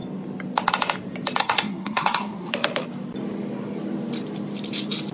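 Ratchet wrench clicking in four short, quick runs, each a handful of sharp metallic clicks, followed by a softer scraping sound.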